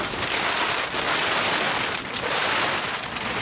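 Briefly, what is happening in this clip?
Black plastic groundsheet rustling and crinkling as it is pulled from its bag and shaken open, with louder surges of crackle at each shake.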